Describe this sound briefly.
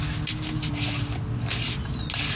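Scattered clicks and short scraping rustles from a sewer inspection camera's push cable being worked through the drain line, over a steady low hum.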